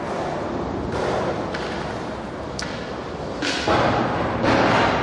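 Skateboard wheels rolling over concrete in a series of rushing swells, with a few sharp clacks of boards striking the concrete.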